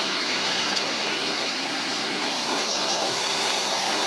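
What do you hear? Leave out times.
Chainsaw engine running at high revs.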